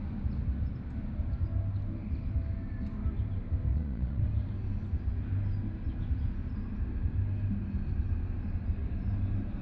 Yuanshan Park - Taipei EXPO Park - Holiday parks
Dove, Aircraft flying through, Dogs barking, Sony PCM D50 + Soundman OKM II